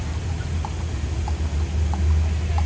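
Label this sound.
horse hooves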